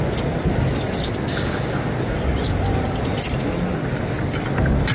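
Metal clinks and clatter from stainless steel chafing dishes being handled, with one louder clatter about four and a half seconds in, over the steady chatter and hubbub of a busy exhibition hall.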